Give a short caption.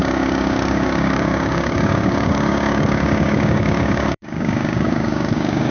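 Small engine of a walk-behind tractor running steadily as it pulls its cart along a road.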